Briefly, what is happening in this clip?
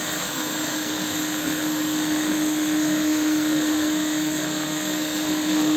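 Steady machine hum with one constant, unchanging tone.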